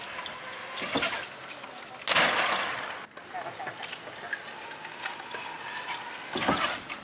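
Outdoor skatepark ambience with a steady high chirping of insects throughout. A sudden loud clatter comes about two seconds in and dies away over about a second, with a few softer knocks later.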